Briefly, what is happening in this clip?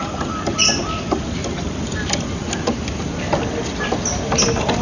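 A small caged bird moving about its bamboo cage: scattered sharp taps and knocks with wing flutters.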